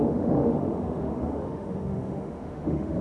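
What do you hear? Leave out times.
Rolling thunder from a nearby lightning strike.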